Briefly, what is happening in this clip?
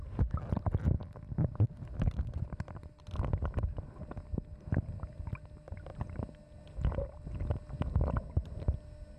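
Sea water sloshing and bubbling as the camera moves at and under the surface, with many irregular knocks.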